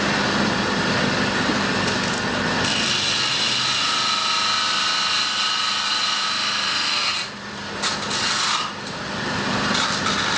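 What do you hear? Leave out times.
Power saw machine cutting slits into a forged steel blank: a steady, loud metal-cutting noise over a motor hum, breaking off briefly several times.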